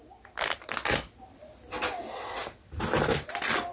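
Small plastic craft packets being handled: a few light clicks and crinkling rustles, with a quieter stretch in the middle and more rustling near the end.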